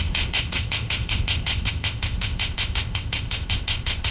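Rapid, even taps of the flat face of a small riveting hammer on a metal tube rivet, about five to six light strikes a second, flattening and spreading the rivet's flared head.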